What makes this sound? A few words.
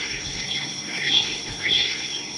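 birds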